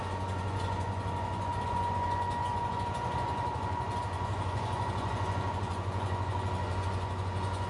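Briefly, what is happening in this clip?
Class 67 diesel-electric locomotive pulling away from a station under power: the low rumble of its EMD two-stroke V12 diesel under load, with a whine that climbs steadily in pitch as the train gathers speed.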